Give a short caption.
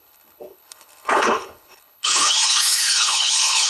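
Makita cordless drill running in two short bursts, its motor whine rising and falling in pitch with the trigger as it drives into a steel toggle clamp on an aluminum bracket. Between the bursts, metal parts click and knock on the plywood bench.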